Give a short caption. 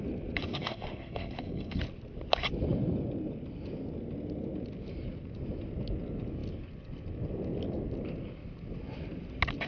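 Wind buffeting the camera microphone: a rough, fluctuating low rumble.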